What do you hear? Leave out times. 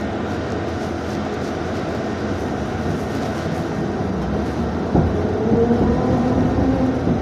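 UTTZ-6241-10-02 Gorozhanin trolleybus heard from inside while under way in traffic: a steady rumble of the running bus.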